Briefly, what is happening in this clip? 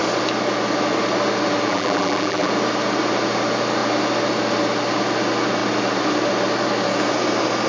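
Milling machine spindle running steadily at speed: a constant motor hum and whine with several steady tones.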